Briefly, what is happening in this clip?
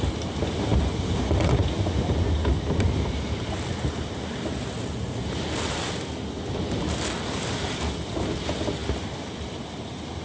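Typhoon wind blowing in gusts.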